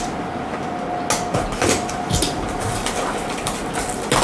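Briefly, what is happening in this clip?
Cardboard hockey card box being handled on a table: scattered light knocks, taps and rustles as it is picked up, turned over and set down, over a faint steady hum.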